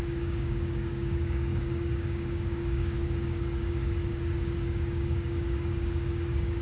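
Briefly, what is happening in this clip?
Cabin noise of a Boeing 787-10 taxiing: a steady low rumble with one steady hum over it, the engines at taxi power.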